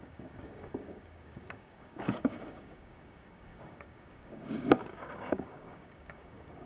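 Handling noise: soft rustles and small clicks, with two louder bursts of rustling and knocking, one about two seconds in and another around four and a half seconds in that ends in a sharp click.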